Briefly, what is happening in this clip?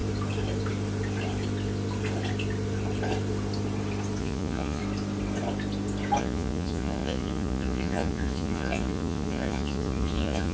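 Aquarium water circulation: a steady low hum with water trickling and dripping in small irregular ticks.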